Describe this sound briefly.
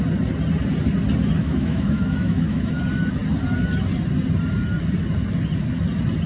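A steady low rumble.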